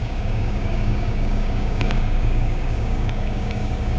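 Steady low running rumble heard inside a Metro-Cammell M-Train carriage as the train moves along the track. A few sharp clicks come about two seconds in and again near the end.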